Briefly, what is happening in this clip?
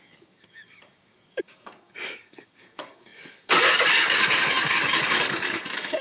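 Riding lawn tractor's electric starter cranking the engine.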